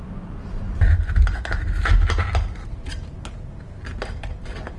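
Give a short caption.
Plastic rice paddle scraping and knocking against a stainless steel pot as it lifts a crust of scorched rice (nurungji) off the bottom.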